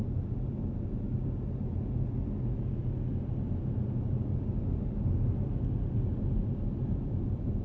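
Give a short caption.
Steady low rumble of a car driving on a highway, heard from inside the cabin: road, tyre and engine noise with no breaks.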